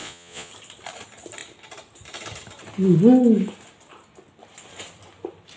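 Close-up eating sounds: small wet clicks of chewing and light crinkling of the shawarma's paper wrapper. A short hummed voice sound, rising then falling, comes about three seconds in.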